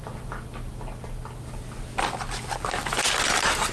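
Thin clear plastic lure bag crinkling as it is handled, starting about halfway in as a run of quick crackles after a quiet start.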